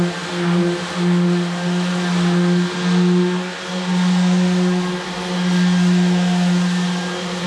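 Cordless random orbital sander running on a plywood desk top: a steady motor hum with the hiss of sandpaper on wood, wavering briefly now and then as it is pushed across the board.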